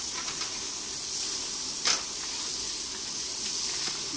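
Curry simmering in a large iron kadai over an open wood fire: a steady hiss of steam and fire, with one sharp click a little past one and a half seconds in.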